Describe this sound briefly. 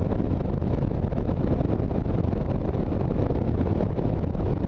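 Steady wind rush on the microphone of a motorcycle cruising at road speed, with the bike's engine and road noise underneath. It is unchanging throughout.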